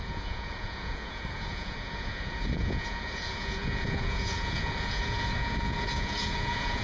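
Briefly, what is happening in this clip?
Electric-hauled freight train rolling past: wheel and rail rumble growing louder as the locomotive and tarpaulin wagons draw close.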